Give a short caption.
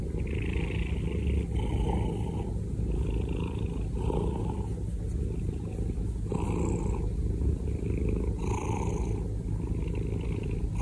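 Domestic cat purring loudly and continuously while being scratched on the head.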